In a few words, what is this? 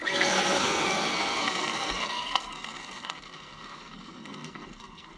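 RC car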